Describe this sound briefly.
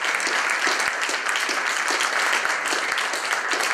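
Concert audience applauding, many hands clapping at a steady level.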